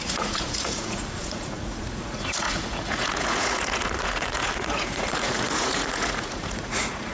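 Rustling and crinkling handling noise with a few sharp clicks, the loudest about two seconds in, and a longer stretch of rustling after it.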